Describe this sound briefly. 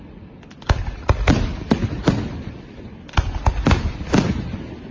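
Ferraro Fireworks aerial shells bursting in the night sky.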